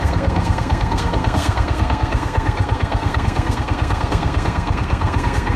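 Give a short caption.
A vehicle's engine idling, a steady low throb of rapid, even pulses, heard from inside the stopped vehicle.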